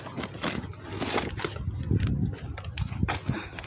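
Woven plastic shopping bag rustling and crinkling as a hand rummages in it, with irregular small knocks and bumps.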